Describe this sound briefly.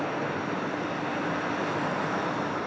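Boeing 757-200 freighter's jet engines running at low thrust as it taxis: a steady whine with several high tones over engine noise.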